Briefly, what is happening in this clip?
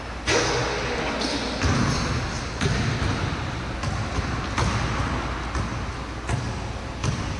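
A basketball being dribbled and bouncing on the court during a one-on-one game, a run of repeated low thuds with now and then a louder impact.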